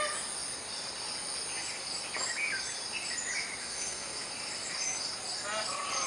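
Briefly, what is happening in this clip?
Outdoor ambience of a steady high-pitched insect chorus, with many short bird chirps and calls scattered through it.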